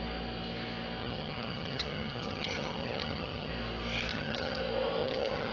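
Steady low electrical hum, with a few light crackles of plastic wrap being handled and soft sticky sounds as the risen yeast batter is pulled up.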